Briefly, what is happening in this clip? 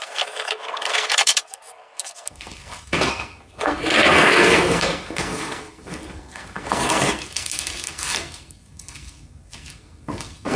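Plastic engine undertray being unfastened and pulled off from under a van: sharp clicks and knocks of the fasteners and tools.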